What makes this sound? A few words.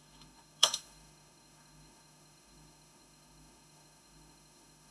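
keyboard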